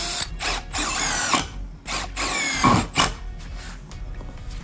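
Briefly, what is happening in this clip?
Cordless drill boring holes into a plywood panel.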